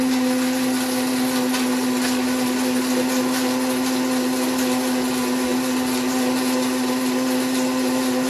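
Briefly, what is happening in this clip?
Countertop blender motor running at a steady speed, blending kale leaves with water into juice.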